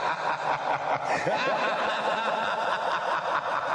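Podcast intro theme: a loud, dense layer of rapid, evenly repeating pulses, with a run of short sliding tones about one and a half seconds in.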